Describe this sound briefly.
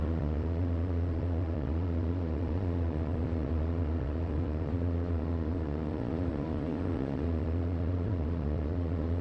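Cirrus SR22's Continental IO-550 six-cylinder engine and propeller droning steadily on final approach, the pitch holding even.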